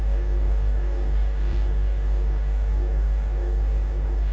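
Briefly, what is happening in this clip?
Steady electrical mains hum and buzz in the recording, unchanging throughout.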